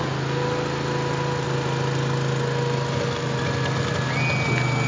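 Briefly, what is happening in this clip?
An amphibious ferry's engine runs steadily with a low hum as the boat drives on its wheels down a concrete slipway into the water.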